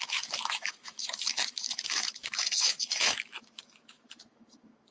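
A trading card pack's wrapper being torn open and crinkled by hand, a dense run of crackling rustles that stops about three and a half seconds in. After that there are only a few faint ticks.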